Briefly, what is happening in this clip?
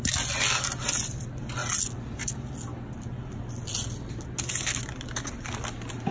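Loose coins, mostly pennies, scraped off a countertop and clinking in the hand, in irregular bursts with a few sharp clinks and the rustle of handling. A steady low hum runs underneath.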